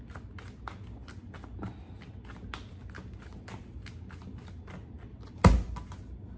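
Tarot cards being shuffled by hand: a quick run of soft card clicks and rustles, with one louder thump about five and a half seconds in.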